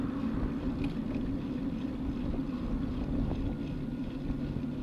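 Steady wind and road rumble picked up by a bicycle-mounted camera while riding, with a constant low hum underneath.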